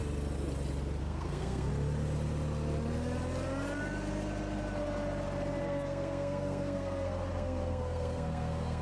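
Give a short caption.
Komatsu forklift's engine revving under load while its hydraulic lift raises the forks, with a steady whine over the engine.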